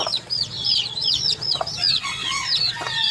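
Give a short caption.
A brood of baby chicks peeping nonstop: a dense chorus of short, high, falling peeps. A few times, lower and longer arched calls rise and fall among them.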